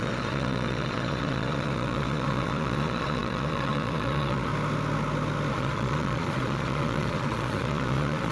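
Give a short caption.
Fiat 640's four-cylinder diesel engine running steadily under heavy load while it powers a wheat thresher, mixed with the thresher's drum running. The engine is labouring on damp wheat and blowing black smoke.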